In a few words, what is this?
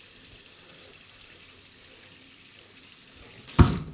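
sink tap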